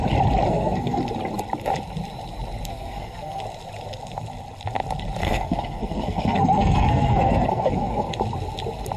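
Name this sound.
underwater bubbles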